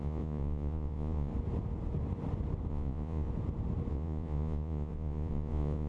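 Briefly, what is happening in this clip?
Bass boat running at steady cruising speed on its 150 hp outboard motor: a constant engine hum with a steady whine, under heavy wind rumble on the microphone.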